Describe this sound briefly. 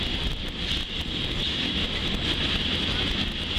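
Steady rumble and rush of a steam-hauled train running along the track, heard from a carriage window.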